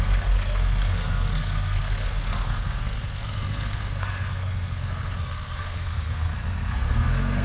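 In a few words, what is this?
vehicle engine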